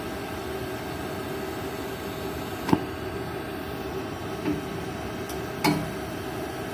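Steady hiss of a DC TIG welding arc run from an EG 250A-SC MMA stick inverter welder set up for lift-arc TIG. Sharp clicks come about three seconds in and again about six seconds in, where the arc is broken off and struck again.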